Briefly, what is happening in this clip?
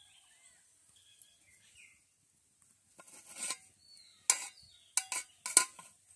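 Metal cookware clanking.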